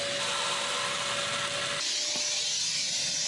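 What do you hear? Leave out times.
Wet vacuum running steadily, its nozzle sucking standing water out of a boat's bilge.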